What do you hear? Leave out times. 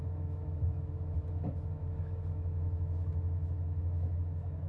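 Fishing boat's engine running steadily, a low, even drone with a steady hum above it, and a few faint knocks from deck work.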